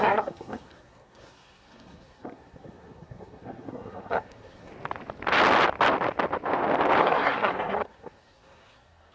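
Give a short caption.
Strong storm wind buffeting a helmet-mounted camera's microphone on a downhill mountain-bike ride.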